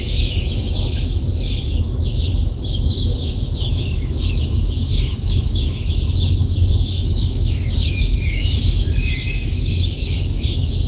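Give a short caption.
A dense chorus of small birds chirping and twittering without a break, over the steady low rumble of the city.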